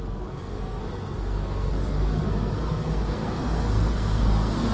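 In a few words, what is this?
traffic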